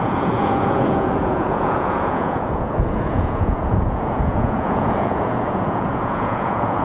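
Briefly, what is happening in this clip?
Steady dual-carriageway traffic noise: tyre roar from cars, vans and lorries passing at speed, swelling each time a vehicle goes by, several times over.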